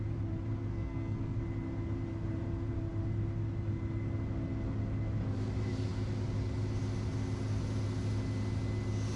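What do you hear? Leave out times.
Case IH Axial-Flow combine harvesters running steadily at harvest, a stack of steady engine tones.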